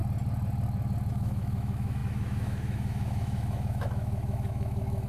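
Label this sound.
engine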